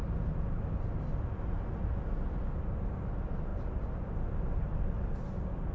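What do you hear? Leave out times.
Cab interior of a Volvo FH460 truck cruising steadily at about 50 km/h: a steady low drone from its 13-litre six-cylinder diesel engine mixed with tyre and road noise.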